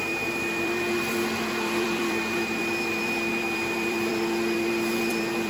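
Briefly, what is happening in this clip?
STYLECNC flatbed CNC knife cutting machine running steadily as it cuts and creases corrugated cardboard: a continuous whir of its vacuum hold-down blower with a steady high whine.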